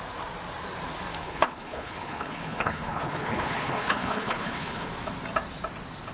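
A few sharp clicks and taps, spaced a second or so apart, as the brass chemical-injector fitting on a pressure washer's pump is unscrewed by hand. Behind them is a steady background rush that swells in the middle.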